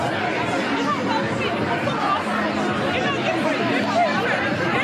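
A crowd of many voices shouting and talking over one another, with no single speaker standing out.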